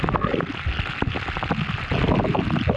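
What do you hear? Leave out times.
Shower water spraying onto and around a GoPro Hero 7 Black lying in a bathtub, heard through the camera's own wet microphones as a steady hiss.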